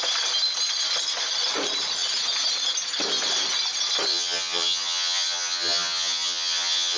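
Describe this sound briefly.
Portable cement mixer tumbling a drum full of empty beer bottles with a few heavy rocks: glass clinks and smashes continuously.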